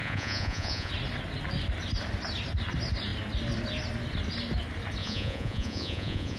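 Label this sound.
birds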